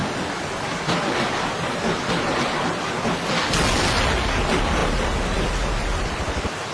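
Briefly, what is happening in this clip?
Storm-at-sea noise: a loud, steady rush of heavy waves breaking.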